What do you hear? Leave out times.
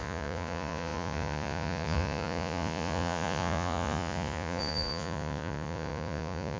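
Fire engine's diesel engine running steadily as the apparatus pulls out of the station.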